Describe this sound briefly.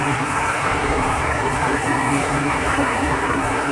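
A steady machine hum, a low drone with an even hiss over it, running without change.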